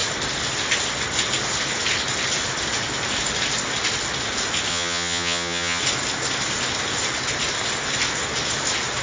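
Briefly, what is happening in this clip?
Heavy rain falling steadily, a dense even hiss with many sharp individual drop hits close by on the balcony.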